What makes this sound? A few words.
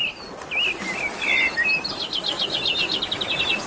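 birds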